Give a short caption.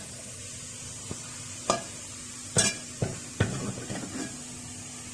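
Hot oil sizzling steadily in a metal pot after frying sliced onions, while a metal spoon lifts the golden onions out, clinking sharply against the metal several times.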